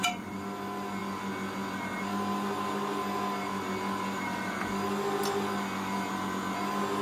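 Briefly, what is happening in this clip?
Ankarsrum 6230 stand mixer running steadily under load as its rotating bowl and roller knead a bread dough.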